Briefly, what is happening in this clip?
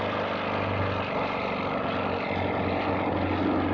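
Aerobatic propeller airplane flying a display at high power, its engine and propeller making a loud, steady drone.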